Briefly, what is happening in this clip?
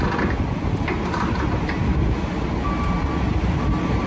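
Steady low rumble of idling diesel truck engines at a truck-stop fuel island, with a few clanks and a short hiss.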